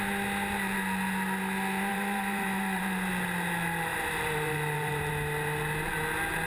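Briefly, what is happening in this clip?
Motorcycle engine running steadily under way through the bends, its pitch easing down a few times and climbing again with the throttle, over road noise.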